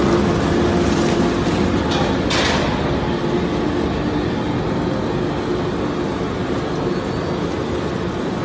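Industrial shredder line running, its belt conveyor dropping shredded cardboard and paper onto a pile: a steady mechanical hum and rumble, with one short loud clatter about two and a half seconds in.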